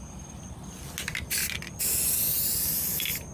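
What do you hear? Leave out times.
Spray paint can hissing in short bursts.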